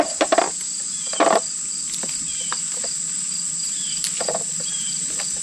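Crabapples being plucked from their branches and dropped into a plastic freezer container: a handful of sharp clicks and brief rustles of leaves, over a steady high insect drone.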